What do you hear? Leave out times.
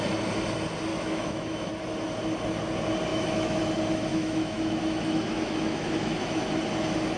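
Boeing 747-400's four turbofan jet engines running steadily as the airliner moves on the runway: a continuous jet roar with a low hum and a steady high whine.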